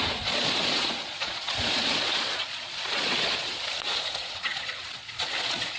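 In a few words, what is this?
rustling bamboo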